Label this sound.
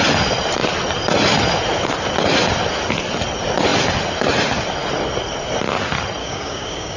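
fireworks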